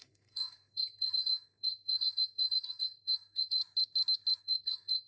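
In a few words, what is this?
dosimeter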